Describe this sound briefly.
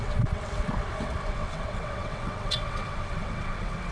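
Open-air ambience.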